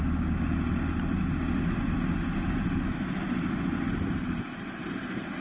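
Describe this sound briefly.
Heavy diesel engines of road rollers and a motor grader running steadily, a continuous drone.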